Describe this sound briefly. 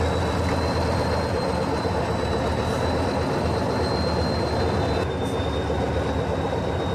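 A Tatra 815 trial truck's diesel engine runs loudly at low speed under load, with a high-pitched whine that slowly rises and falls.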